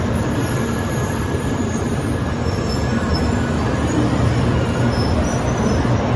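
Type 923 "Doctor Yellow" Shinkansen inspection train moving along the station platform: a steady rumble of wheels and running gear on the rails, with a faint high wheel squeal over it.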